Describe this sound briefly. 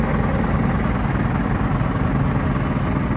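A Scania S 500 truck's 13-litre inline-six diesel idling steadily.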